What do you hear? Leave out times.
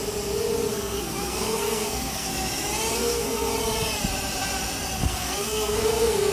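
Small FPV quadcopter's motors and propellers whining in flight, the pitch rising and falling constantly with throttle and stick corrections as the pilot overcompensates on the controls.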